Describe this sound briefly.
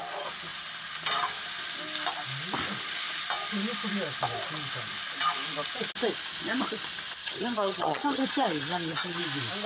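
Chicken curry frying and sizzling in a wok over a wood fire while a metal ladle stirs it, with short scrapes and clinks of the ladle against the pan.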